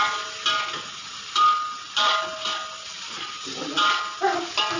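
Metal spatula and ladle clanking and scraping against a wok as shredded cabbage is stir-fried, about two strokes a second with a short pause midway, each stroke ringing briefly. Under it the cabbage sizzles in the hot oil.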